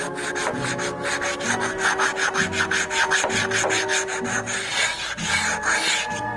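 A hand-held flat stone scraping back and forth across the cast-iron deck of a Chevy V8 block with the heads off, in quick even strokes of about four a second, then stopping near the end. The block is being stoned flat to take down high spots and clean the gasket surface for the new head gaskets.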